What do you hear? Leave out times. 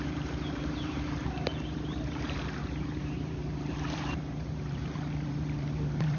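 A steady low engine drone holding one constant pitch.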